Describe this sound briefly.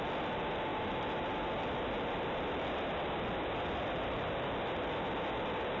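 Steady, loud rush of wind and motor noise from a small camera mounted on a flying model aircraft, through take-off over grass into climbing flight.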